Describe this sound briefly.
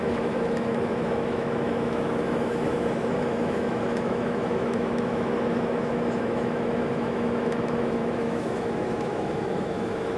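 Road noise and engine hum inside a moving vehicle.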